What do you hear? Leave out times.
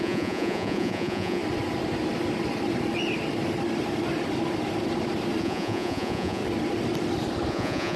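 Electric rail vehicles running with a steady hum: the Aubagne tram moving along its track, and later a Z 23500 double-deck TER electric train.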